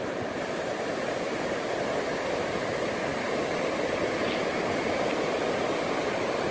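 Ocean surf breaking and washing up the shore: a steady rush of noise.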